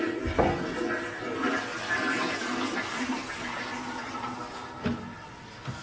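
A toilet flushing in a tiled washroom: a rush of water that starts suddenly and slowly dies away. There is a thump under half a second in and two knocks about four and a half and five and a half seconds in.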